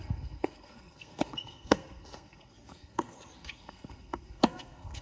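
Footsteps and sharp, irregular knocks on a hard tennis court, the loudest about two seconds in and near the end.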